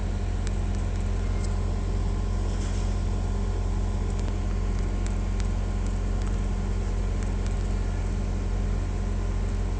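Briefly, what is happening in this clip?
Steady low background hum, with faint scattered clicks now and then.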